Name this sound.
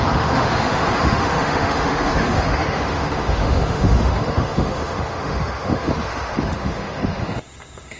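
bus engine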